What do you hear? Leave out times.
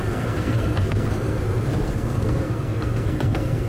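Miniature railway train running on its track: a steady low rumble with scattered sharp clicks.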